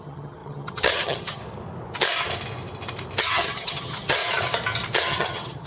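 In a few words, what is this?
airsoft pistol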